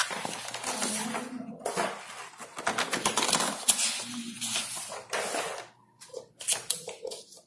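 Sheets of paper rustling as a page is lifted and turned over, with light clicks and taps in between.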